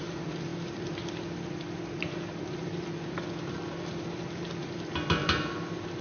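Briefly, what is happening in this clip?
Chicken pieces simmering and bubbling in a soy and fish sauce glaze in a wok, stirred with a wooden spatula, over a steady low hum.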